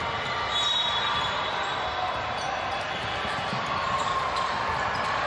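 Basketball game sound: a ball bouncing on the court over a steady background hubbub.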